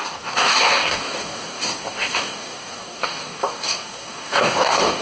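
Pages of a large hardcover photo book being turned by hand: heavy glossy paper rustling and flapping. There are two main flurries, about half a second in and around four and a half seconds in, with lighter rustles and small clicks between.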